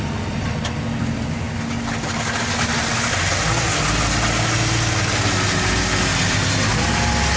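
Engine running steadily with a low hum, its pitch shifting a little about three and a half seconds in and again about six and a half seconds in.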